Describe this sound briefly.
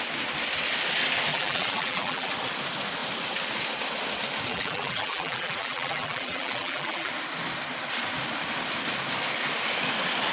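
Battery-powered Lego trains running on plastic track.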